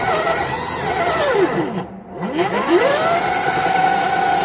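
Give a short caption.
Motor of a small rail vehicle pushing a homemade snowplow along the track, its whine rising and falling in pitch as it speeds up and slows.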